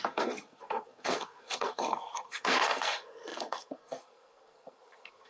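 Cardboard box and paper packaging being handled: irregular rustles, scrapes and light knocks as items are lifted out, with one sharp click near the end.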